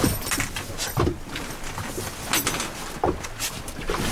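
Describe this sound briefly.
A canvas swag being unrolled and laid out on a boat's deck: rustling cloth with scattered light knocks.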